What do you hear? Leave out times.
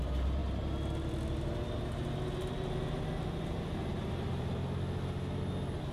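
Volvo Olympian double-decker bus's six-cylinder diesel engine pulling under load, heard from inside the passenger saloon through its Voith automatic gearbox.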